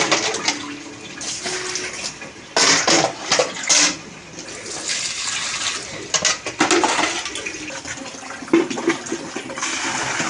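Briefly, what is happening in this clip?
Water pouring from a plastic watering can onto potted plants, coming in short spells with a few sharper splashes.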